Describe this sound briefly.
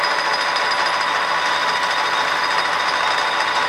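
Metal lathe running steadily at speed, its motor and gearing giving a steady whine over an even mechanical hum.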